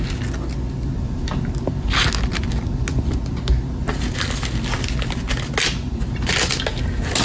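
Plastic packaging crinkling and rustling in short, irregular bursts as packaged items are handled and laid out on a table.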